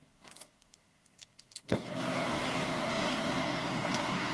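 A gas welding torch being lit: a sharp pop about two seconds in as it ignites, then the steady hiss of the open flame.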